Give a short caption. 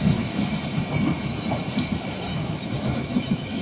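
Passenger train coaches rolling past with a steady rumble and clatter of wheels on the rails.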